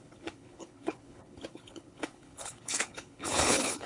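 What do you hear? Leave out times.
Close-miked eating of spicy stir-fried squid with udon noodles: steady wet chewing and mouth clicks, broken by four loud slurps.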